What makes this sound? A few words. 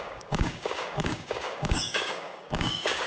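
pistol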